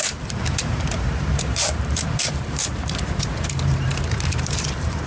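Hard clear-plastic GoPro display case being handled and opened: scattered sharp clicks, taps and knocks of the plastic, over a steady low rumble.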